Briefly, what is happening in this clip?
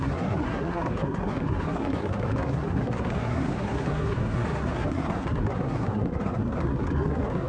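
Strong wind close to a tornado buffeting the microphone: loud, steady rushing with no let-up.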